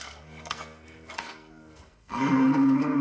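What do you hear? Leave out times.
Cow in labour bellowing as her calf is pulled with a calf jack during a hard assisted birth.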